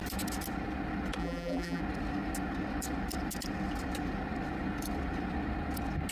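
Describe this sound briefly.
Irregular sharp clicks and snaps of small resin supports breaking off 3D-printed parts, over a steady low background hum.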